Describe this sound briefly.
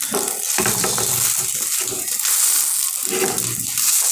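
Egg-coated bread sandwich frying in hot oil in a metal frying pan on high heat, sizzling steadily, with the spatula now and then scraping and pressing against the pan.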